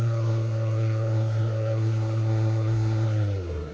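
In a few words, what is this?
RC airboat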